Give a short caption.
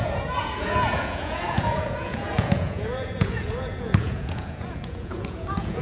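Basketball dribbled on a hardwood gym floor, with thuds echoing in a large gym, over the chatter of spectators.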